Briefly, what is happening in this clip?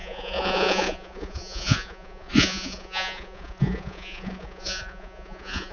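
Breaths and rustles close to a head-worn microphone, heard as short hissy puffs.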